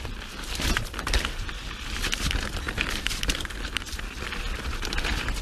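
Mountain bike riding down a wet dirt trail: the tyres crunch over the ground and the bike rattles and clatters in a dense, irregular run of small clicks over a steady low rumble.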